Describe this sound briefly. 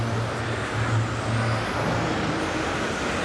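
Simulated diesel truck engine from a radio-controlled model tipper truck's sound module, running steadily at low revs as the model creeps forward.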